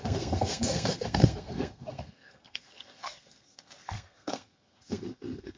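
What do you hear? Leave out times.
A Labrador retriever squirming and rubbing itself on a leather sofa and fleece blanket.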